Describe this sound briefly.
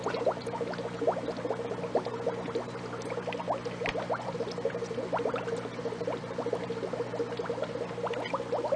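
Aquarium water bubbling and trickling, a dense patter of small bubble pops over a steady low hum.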